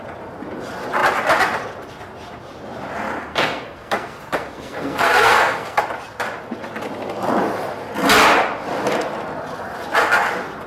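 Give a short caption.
Skateboard riding an empty concrete pool.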